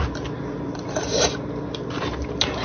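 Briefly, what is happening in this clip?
Forks stirring and scraping in foam Maruchan Instant Lunch noodle cups.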